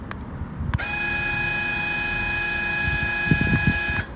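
Electric linear actuator's motor whining at a steady pitch for about three seconds as it slowly extends to push up a roof-mounted solar panel, then cutting off suddenly. A couple of faint clicks come just before it starts.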